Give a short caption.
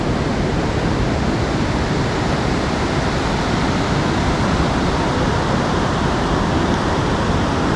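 Steady, even rush of ocean surf and wind.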